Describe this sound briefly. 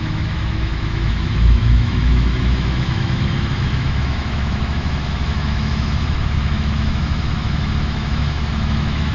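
Volvo B10BLE bus's six-cylinder diesel engine running, heard from inside the saloon while the bus is under way.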